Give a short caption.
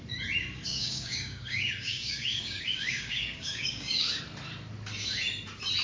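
A flock of cockatiels chirping and calling, many short, overlapping calls with no break.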